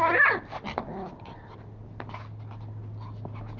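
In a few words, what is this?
dog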